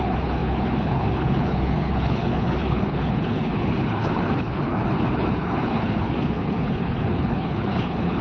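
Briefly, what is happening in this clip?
Steady road, tyre and engine noise heard from inside a Suzuki car driving at speed on a highway, with some wind.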